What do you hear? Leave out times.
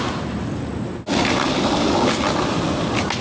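Skateboard wheels rolling on concrete in a steady rumble, broken by sharp clacks of the board popping and landing. The sound breaks off and starts again abruptly several times between takes.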